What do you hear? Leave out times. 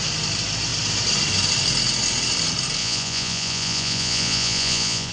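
Tata truck's diesel engine running under way, heard from inside the cab.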